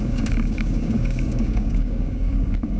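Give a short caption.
Autocross race car engine running hard at racing pace on a dirt track, heard on board as a loud, dense drone that rises and falls with the throttle, with frequent short sharp clicks over it.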